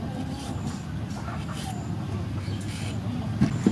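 Hand vegetable peeler scraping strips of skin off a cucumber in short strokes, with a few sharp knocks near the end.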